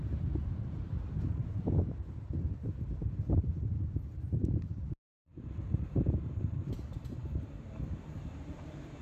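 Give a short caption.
Outdoor street noise dominated by a low rumble of wind buffeting the microphone, with irregular low thumps.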